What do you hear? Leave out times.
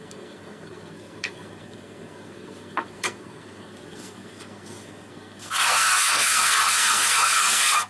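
Steady background hum with a few sharp clicks as plastic quick-grip bar clamps are squeezed onto a glued wooden cube frame.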